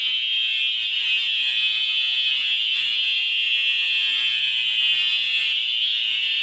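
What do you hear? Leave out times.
Fire alarm horn sounding one steady, loud, buzzing tone after a pull station has been pulled: the system is in alarm.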